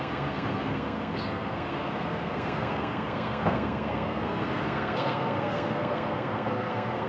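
Steady outdoor background noise with a faint hum, broken by a few short high chirps and a single sharp click about three seconds in.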